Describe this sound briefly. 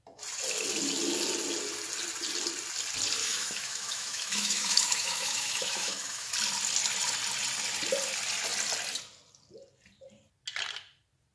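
A toilet flushing in a rush.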